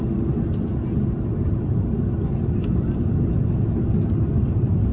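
Steady low rumble of an airliner cabin in flight: the engine and airflow noise of an Airbus A330-300, heard from an economy seat.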